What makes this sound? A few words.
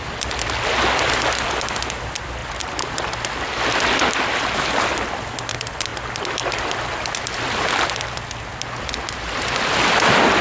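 campfire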